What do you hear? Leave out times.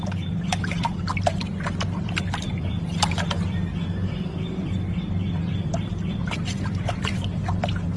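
A puppy at a stone water basin, lapping and dabbling at the water: irregular small wet clicks and drips over a low steady hum.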